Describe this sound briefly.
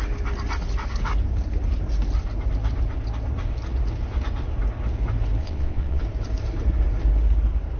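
Cabin sound of a Jeep Wrangler Rubicon crawling over a bumpy, snowy off-road trail: a steady low engine and drivetrain rumble with frequent rattles and knocks from the jolting. A dog pants close by in the cabin.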